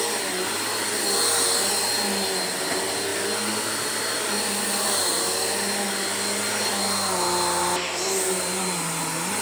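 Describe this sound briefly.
Bissell upright vacuum cleaner running on carpet, a steady whooshing motor with a high whine, its lower hum wavering up and down as it is pushed over the floor.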